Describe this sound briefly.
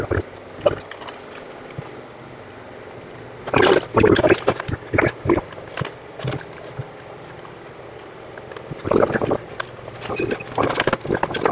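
Hands working the plastic case of a variable frequency drive: irregular clicks, scrapes and taps as a fingernail picks off a warranty sticker and the case cover is worked loose.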